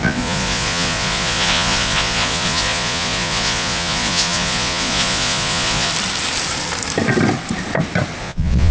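Rice in a pan over a wood fire sizzling quietly as saffron water is poured over it. Near the end come a few clinks, loudest about seven and a half seconds in, as the metal-rimmed lid is set back on the pan.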